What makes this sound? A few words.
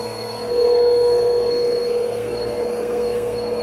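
vacuum cleaner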